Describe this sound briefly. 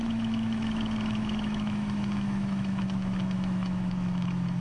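2005 Kawasaki Ninja ZX-10R's inline-four with an aftermarket DanMoto racing exhaust, running at part throttle through a long corner.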